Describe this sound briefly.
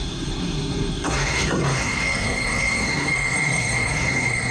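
Water rushing through a fire sprinkler riser's control valve as it is slowly opened.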